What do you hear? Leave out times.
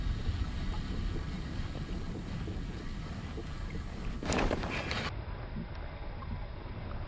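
Wind on the microphone and small waves lapping at a boat's hull.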